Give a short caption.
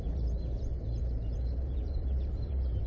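A steady low rumble, with many small birds chirping quickly and continuously over it.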